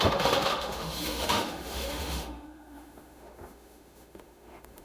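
Baking dish scraping over a metal oven rack as it is slid into the oven, a rough rasping for about two and a half seconds that then stops.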